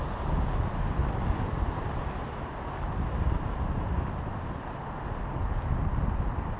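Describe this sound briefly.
Wind buffeting the microphone of a camera on a climbing balloon payload.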